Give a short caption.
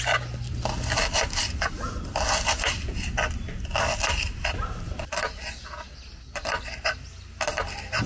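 Kitchen knife chopping green onion and onion on a wooden cutting board: irregular sharp taps of the blade striking the board, over a low steady hum.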